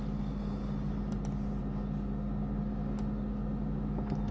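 A few faint, sharp computer keyboard and mouse clicks over a steady low electrical hum.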